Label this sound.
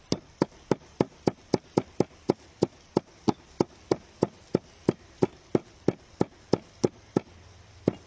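mortar and pestle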